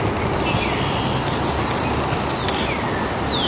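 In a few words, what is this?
bird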